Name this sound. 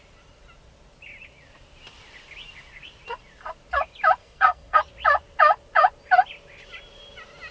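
turkey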